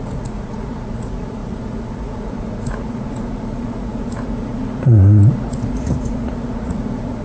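Light, scattered computer keyboard and mouse clicks over a steady low hum, with one brief vocal sound from the man about four and a half seconds in.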